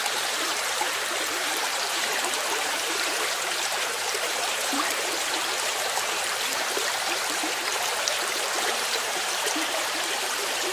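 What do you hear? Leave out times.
Steady sound of running water, like a flowing stream, with no changes or distinct events.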